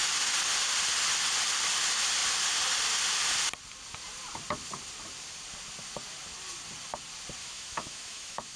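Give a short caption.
Water rushing steadily over a small cascade into a pond.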